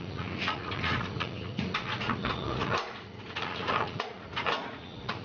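A quick run of irregular clicks and knocks, over a steady low hum.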